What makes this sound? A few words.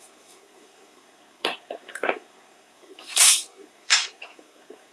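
screwdriver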